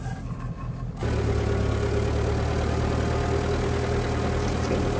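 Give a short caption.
A heavy engine running steadily at idle with a low hum.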